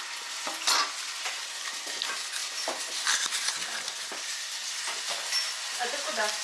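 Oil sizzling steadily in a frying pan as potato pancakes fry, with one loud clink about half a second in and a few lighter clinks.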